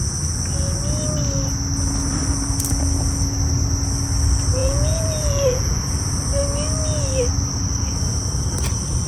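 Night-time chorus of crickets: a steady high-pitched chirring, with a second, higher insect buzz cutting in and out every second or two. Three faint drawn-out calls, each rising then falling in pitch, sound over it.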